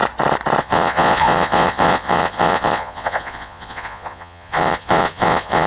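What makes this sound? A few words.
airsoft gun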